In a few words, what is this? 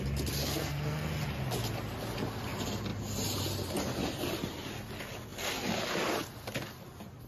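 snowplow truck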